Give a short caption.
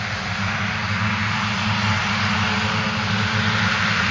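Twin Garrett TPE331 turboprop engines of a Fairchild Swearingen Metro 23 with five-blade propellers, running at power while the aircraft stands on the runway before its take-off roll. A steady propeller drone with turbine hiss.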